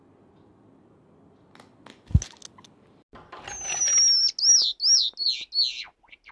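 A Java sparrow gives one long, high call that slides down in pitch and wavers, then a run of short chirps. Before the call come a few faint clicks and one low thump.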